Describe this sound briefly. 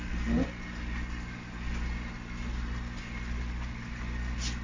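Steady low electric hum of aquarium equipment such as the tank's pump.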